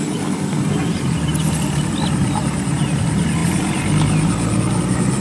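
A motor engine running steadily at a low pitch, growing louder about two-thirds of the way in, with a few faint high chirps above it.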